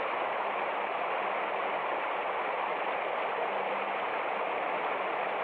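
Shallow stream flowing over and between rocks, a steady, even rush of water.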